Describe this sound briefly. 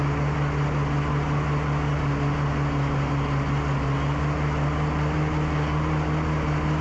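Oliver 880 tractor's six-cylinder engine running steadily under load while pulling a grain drill, heard close up, its pitch holding nearly even with small dips.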